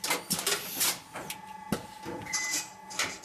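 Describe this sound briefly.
Schneider Ozga SO 960 automatic strapping machine strapping magazine bundles, one strap per bundle.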